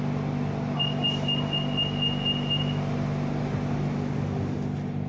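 Stopped BTS Skytrain car humming steadily, with its door-closing warning beeper sounding a rapid, high-pitched series of beeps for about two seconds, about a second in, signalling that the doors are about to close. A single knock near the end.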